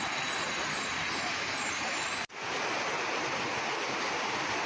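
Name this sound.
ambient noise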